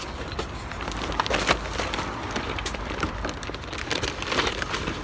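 Paper shopping bag full of cans and plastic packaging crackling and rustling as it is pushed through the slot of a street recycling container for packaging, with scattered small clicks and knocks. The crackling comes in clusters, with a burst about one and a half seconds in and another near the end.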